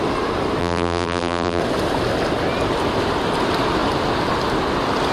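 Steady wash of the sea and surf against shore rocks, with some wind on the microphone.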